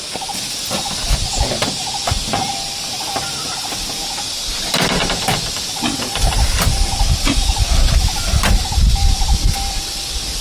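Woven bamboo wall panel rattling and knocking against a bamboo frame as it is handled into place, with sharp clacks about five seconds in, again about eight seconds in and near the end. Insects chirp steadily behind.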